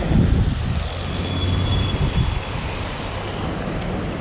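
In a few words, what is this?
wind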